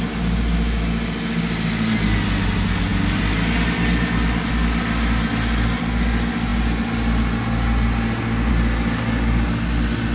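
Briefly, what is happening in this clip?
The engine of an earth-moving machine running steadily, with its pitch rising and falling a little now and then as it works.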